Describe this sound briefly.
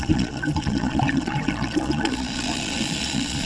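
Scuba diver breathing through a regulator, heard underwater: exhaled bubbles gurgling and bubbling throughout.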